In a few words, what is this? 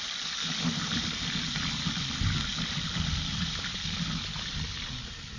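frying fish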